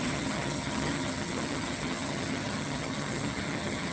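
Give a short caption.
Seydelmann K120 bowl cutter running, its electric drive motor and knife shaft making a steady machine hum and whine.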